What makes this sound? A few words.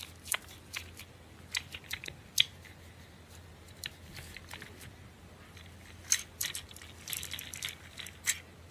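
packaging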